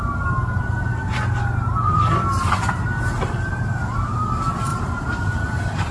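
Emergency-vehicle sirens wailing, their slow rising and falling tones overlapping, over a steady low rumble, with a few light knocks.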